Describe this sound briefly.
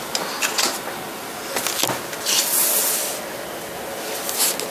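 Trading cards handled on a wooden table: light clicks and taps as cards are picked up and put down.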